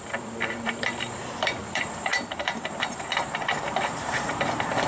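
Irregular sharp mechanical clicks, about two or three a second.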